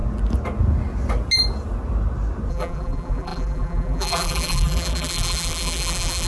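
Desktop PC restarting: a low steady hum with a few faint clicks, a single short high beep about one and a half seconds in, then a steady high hissing whir from about halfway through that cuts off abruptly at the end.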